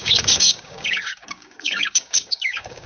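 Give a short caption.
Flock of budgerigars chirping and chattering in quick repeated bursts.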